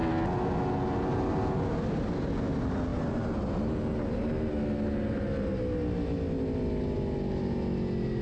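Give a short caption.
Superbike engine heard from on board at track speed.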